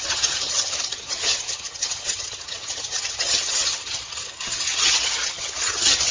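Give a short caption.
Steady crinkling and rustling with many small clicks as ground pork and shiitake mushroom filling is mixed and packed by hand into rings of bitter melon.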